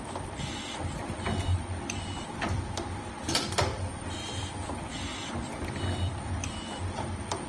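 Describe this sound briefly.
Buckle clip wire forming machine running.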